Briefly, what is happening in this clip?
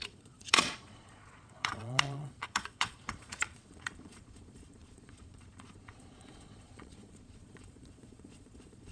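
A screwdriver turning out the screws of a motherboard's plastic CPU retention bracket: irregular small metal clicks and ticks.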